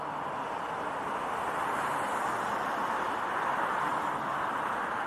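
Passing street traffic: a steady rush of tyre and engine noise that swells to a peak a few seconds in and eases off near the end.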